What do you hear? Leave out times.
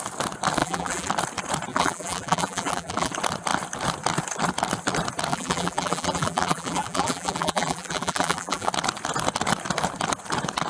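A running police officer's footfalls on pavement, a quick steady rhythm of thumps with his duty gear rattling and his uniform rubbing on the chest-mounted body camera's microphone.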